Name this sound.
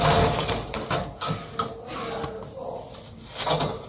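bird cage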